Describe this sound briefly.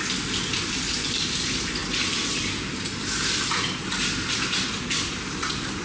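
Water spraying from a handheld shower head onto hair over a shampoo basin as it is rinsed: a steady hiss of spray and splashing, louder at moments.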